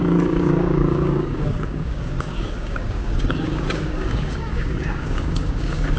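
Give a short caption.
Street ambience: a steady low rumble of traffic with faint voices.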